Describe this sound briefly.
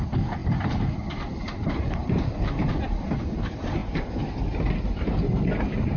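Double-headed steam train led by the small saddle-tank locomotive Agecroft No. 3 passing close by, steam hissing and wheels clattering over the rail joints.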